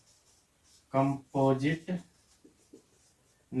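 Marker pen writing on a whiteboard, faint strokes heard in the pauses between a man's brief spoken words.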